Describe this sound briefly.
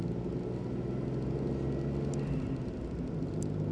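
Car engine and road noise heard from inside the cabin while driving.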